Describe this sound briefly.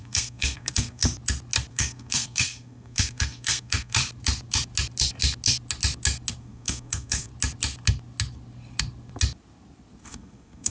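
LEGO bricks and Technic pins being pressed and snapped together by hand.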